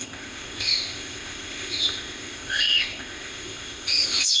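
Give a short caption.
A parrot's short chirps and squawks, about ten scattered calls over a steady low hum.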